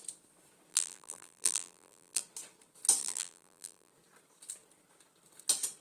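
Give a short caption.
Metal tongs clinking and scraping against a metal saucepan while stirring boiling spaghetti: a string of sharp, irregular clacks.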